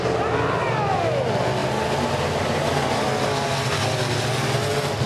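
Several Pro Stock dirt-track race cars running at speed, their engines howling together, with engine notes rising and falling as cars rev and pass.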